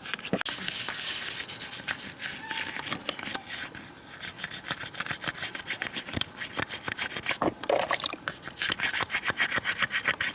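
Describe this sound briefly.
Metal parts being washed by hand in a basin of cleaning liquid.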